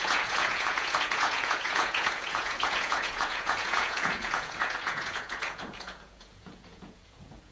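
Audience applauding, the clapping fading out about six seconds in.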